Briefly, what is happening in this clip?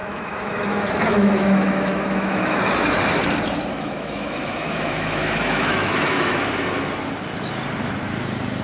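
Large road vehicles passing close by on a highway.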